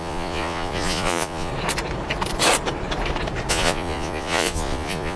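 Flat wheat noodles being slurped up close: short, loud slurps roughly every second and a half, with smaller wet mouth clicks between them.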